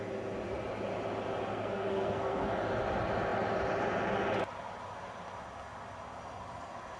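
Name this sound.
vehicle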